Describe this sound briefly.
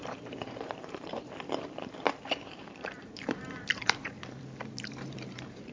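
Close-miked chewing of a mouthful of rice mixed with crispy fluffy fried catfish chili paste, with sharp crisp crunches coming in bursts.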